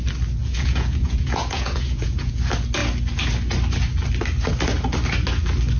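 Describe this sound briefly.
A small deck of labelled prompt cards being shuffled by hand.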